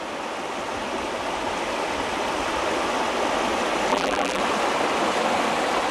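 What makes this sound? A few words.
flowing water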